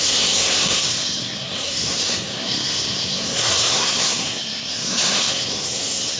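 Petrol brush cutter running, its engine pitch rising and falling again and again as it is swung through the grass. Each swing brings a burst of hissing from the cutting line going through grass and leaf litter. It is being worked slowly because the ground under the trees is full of stones.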